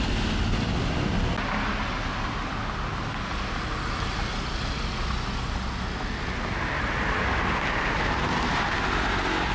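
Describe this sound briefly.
Road traffic: a steady low rumble of cars and motorbikes on a city road.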